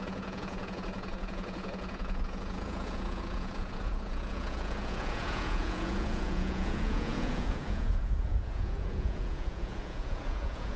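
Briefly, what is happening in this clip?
Street traffic with a heavy road vehicle's engine running.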